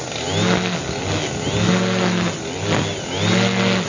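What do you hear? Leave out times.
Backpack petrol brush cutter with a nylon-line trimmer head running while cutting grass.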